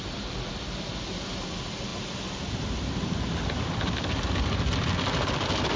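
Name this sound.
car wash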